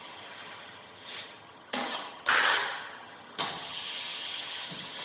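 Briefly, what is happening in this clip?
Steel drywall taping knife scraping base compound along a plasterboard corner bead in a series of strokes.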